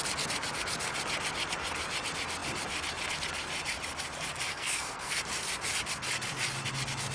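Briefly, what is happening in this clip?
Sandpaper rubbed by hand in quick back-and-forth strokes over the painted metal edges of a van's rear brake-light opening, scuffing loose dirt.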